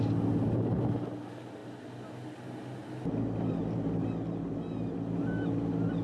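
Boat engine running steadily under way, a low drone with wind and water noise over it. The low end of the drone falls away a second or so in and comes back abruptly about three seconds in. Short bird calls sound through the second half.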